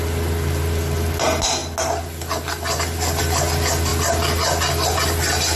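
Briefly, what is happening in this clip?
Metal spatula scraping and stirring onion-garlic paste as it fries in an aluminium kadhai, the paste being cooked until it changes colour.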